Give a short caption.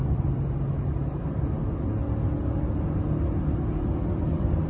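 Chevrolet Cobalt's four-cylinder engine pulling under hard acceleration at highway speed, heard from inside the cabin with tyre and road noise: a steady low drone.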